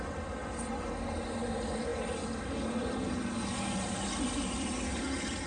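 A steady engine drone, growing a little louder around the middle.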